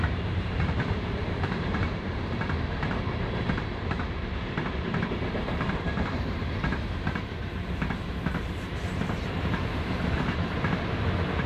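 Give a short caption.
Freight train's cars rolling past at speed, mostly covered hoppers: a steady heavy rumble with rapid clicking of the wheels on the rails.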